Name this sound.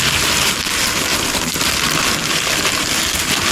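tinder bundle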